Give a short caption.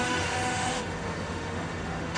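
Heavy diesel engines of lined-up trucks and a tractor running at idle.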